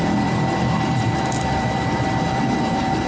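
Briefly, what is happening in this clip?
Steady machine hum: a constant high whine over a low, shifting rumble, with a few faint ticks.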